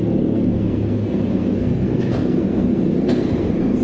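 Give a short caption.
Vertical wind tunnel's fans and rushing airflow, a loud steady roar with a low droning hum.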